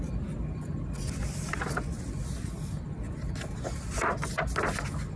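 Paper rustling and scraping as a picture book is handled and its page turned, with a cluster of louder rustles about four seconds in, over a steady low background rumble.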